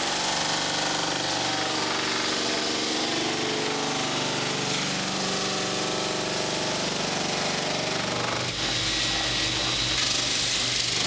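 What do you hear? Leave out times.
Homemade drum sander running steadily while a glued wooden jigsaw-puzzle panel is fed through it and sanded down to an even thickness.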